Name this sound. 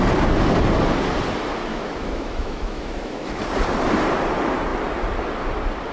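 ambient noise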